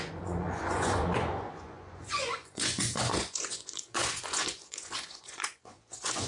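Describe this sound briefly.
Packaging being handled during an unboxing.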